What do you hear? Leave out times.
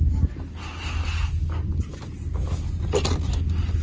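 Toy packaging being handled: cardboard boxes and plastic blister cards rustling, scraping and clicking in the hand at irregular moments, over a steady low hum.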